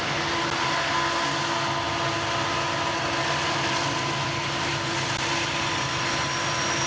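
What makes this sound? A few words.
diesel locomotive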